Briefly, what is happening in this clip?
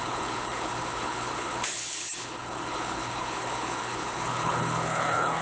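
CNC milling machine spindle running with a steady whine as a small end mill cuts across the face of a 52100 tool steel die, with the hiss of a trickle of air blast clearing chips.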